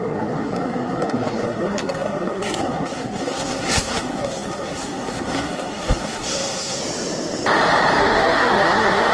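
Camp stove burner hissing steadily under a pot of water being brought to the boil, with a couple of small knocks. The rush gets louder and brighter about seven and a half seconds in.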